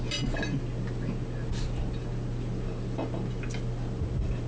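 A metal fork clinking and scraping on a plate in a few scattered, sharp clicks, over a steady low hum.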